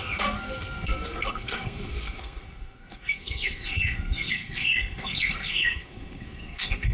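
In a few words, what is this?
pouring water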